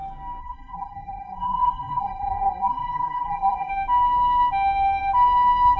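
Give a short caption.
Japanese ambulance's two-tone hi-lo siren, the two notes alternating steadily as it comes closer and grows louder.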